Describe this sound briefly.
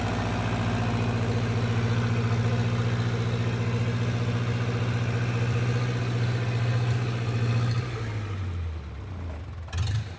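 Westerbeke 40 four-cylinder marine diesel running on a test stand.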